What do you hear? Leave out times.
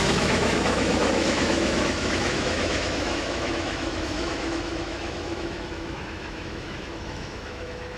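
A train passing by on the Hudson line.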